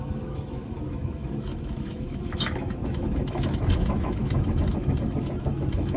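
Cat 312E L excavator's diesel engine running steadily while its Herder mowing bucket cuts through reeds in the stream. From about two seconds in, a run of sharp clicks and clatter rides over the engine.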